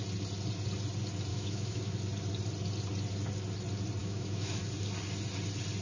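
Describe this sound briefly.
Ground spice paste sizzling in hot oil in a stainless-steel wok as it is stir-fried with a metal spatula. A steady low hum from a machine runs under it throughout.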